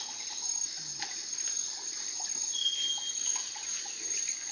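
Steady high-pitched chorus of rainforest insects, with one short high note about three seconds in.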